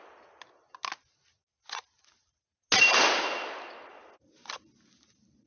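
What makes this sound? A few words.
revolver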